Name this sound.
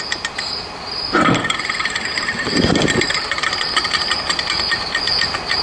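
idler pulley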